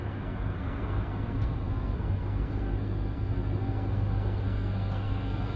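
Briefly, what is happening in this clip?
City street traffic: a steady low engine rumble.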